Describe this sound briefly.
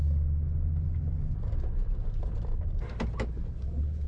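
A motor vehicle's engine running at low revs, a steady low hum whose pitch shifts a couple of times, with scattered clicks and knocks over it.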